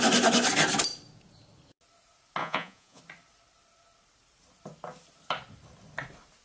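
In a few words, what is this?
saw and chisel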